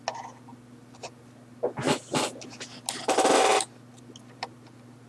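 Computer mouse clicking a few times and sliding over the desk in two short scrapes, the second louder one about half a second long and cutting off suddenly.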